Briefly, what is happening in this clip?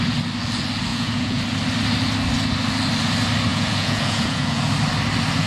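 New Holland CX8040 combine harvester cutting wheat, its engine and threshing machinery running as a loud, steady drone, with a New Holland TM tractor running alongside.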